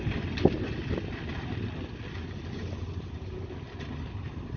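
Ty42 steam locomotive rolling slowly away along the track, a low rumble that fades as it goes, with one sharp clank about half a second in.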